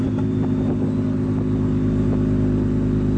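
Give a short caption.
Subaru WRX's turbocharged flat-four running through a straight side-exit exhaust, first cruising at steady revs.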